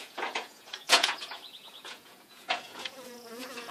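Honey bees from a colony nested in the eaves buzzing close by, a wavering hum that is clearest in the second half. A few sharp knocks and bumps come in the first three seconds, the loudest about a second in.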